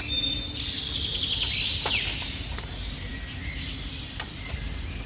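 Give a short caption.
Birds chirping, with a few sharp clicks of hard plastic as the toy livestock trailers' hinged rear ramps are swung shut.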